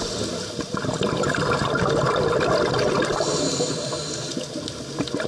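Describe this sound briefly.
Scuba diver breathing through a regulator underwater.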